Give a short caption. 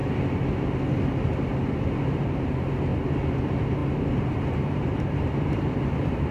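Car cruising at highway speed, heard from inside the cabin: steady tyre and road noise with a constant low hum.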